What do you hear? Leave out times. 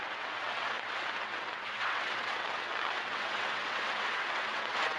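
Steady hiss with a faint low hum on the XUav One FPV plane's flight recording.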